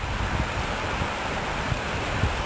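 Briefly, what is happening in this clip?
Wind buffeting the microphone over small waves lapping on the shore.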